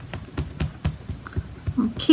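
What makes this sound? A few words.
ink pad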